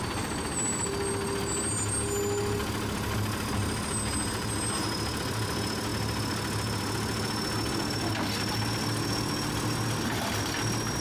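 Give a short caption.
McNeilus automated side-loader garbage truck running at the curb while its robotic arm lifts and empties a recycling cart.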